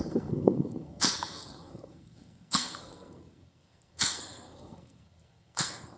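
Hand-threshing: sharp whip-like cracks of a stick beating a heap of dried crop plants on a tarp, four strikes about a second and a half apart, each followed by a brief rustle of dry stalks.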